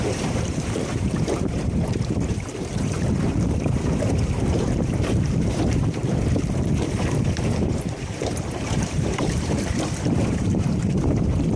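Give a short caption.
Wind buffeting the microphone and water splashing along the hull of a small aluminium boat moving across a lake, a steady rushing noise.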